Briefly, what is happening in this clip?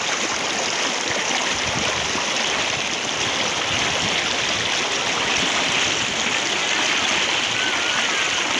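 Muddy floodwater from a heavy downpour rushing across open ground, a steady loud rush of water.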